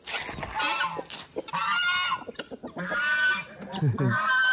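Domestic geese honking: four calls in a row, each about half a second to a second long.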